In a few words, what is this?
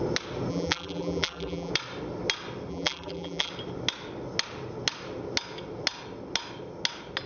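hammer on anvil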